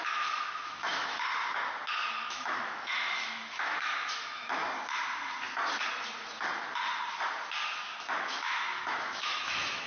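Table tennis rally: the ball clicking back and forth off paddles and the wooden table, a sharp knock about two or three times a second, each ringing briefly and echoing off the hard walls and floor.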